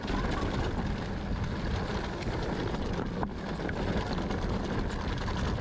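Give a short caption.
Steady rush of wind on the microphone during a fast mountain-bike descent, mixed with the noise of the tyres rolling over a dry dirt and rock trail.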